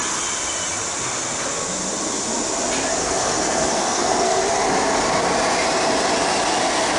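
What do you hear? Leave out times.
R68 subway train pulling out of the station.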